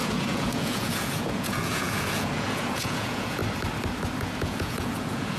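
Soft handling sounds of hand-reweaving a wool kilim: needle and wool yarn worked through the cotton warp threads, with a brief scratchy rustle about two seconds in, then a run of small clicks and taps.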